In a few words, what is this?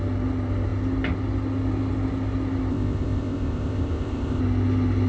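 diesel engine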